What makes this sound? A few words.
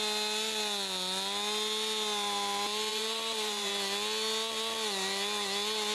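chainsaw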